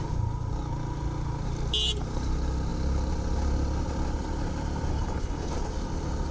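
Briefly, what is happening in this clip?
Motorcycle engine running at road speed under heavy wind rumble on the microphone.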